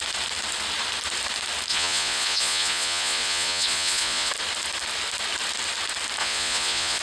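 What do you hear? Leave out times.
Cabbage and onions frying in a pan, sizzling steadily with many small pops and crackles.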